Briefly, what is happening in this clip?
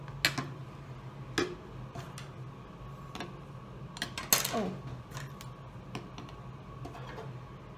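Bowls, metal spoons and wooden chopsticks being set down on a wooden table: scattered clinks and knocks.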